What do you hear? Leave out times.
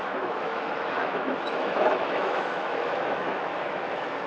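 CAT 374F excavator's C15 ACERT diesel running steadily under working load, with a faint steady whine, as its attachment works concrete rubble. A few sharp knocks of rubble and steel stand out.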